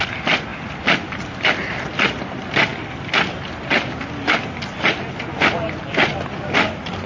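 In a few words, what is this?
marching footsteps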